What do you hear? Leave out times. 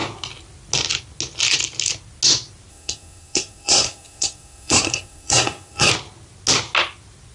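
A sang shikan bird's beak striking and cracking an almond shell against a rock: irregular sharp taps and cracks, sometimes single and sometimes in quick runs of several.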